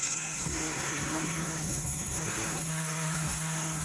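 Small desktop CNC router's spindle motor running with a steady hum while its pointed engraving bit cuts a groove in a board.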